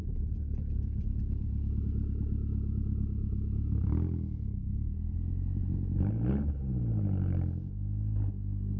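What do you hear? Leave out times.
2012 Mazdaspeed3's turbocharged 2.3-litre four-cylinder running through a single-exit axle-back exhaust, a deep steady exhaust note.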